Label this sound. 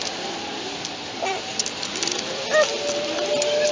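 torque wrench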